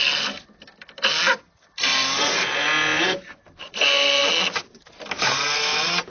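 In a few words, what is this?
cordless drill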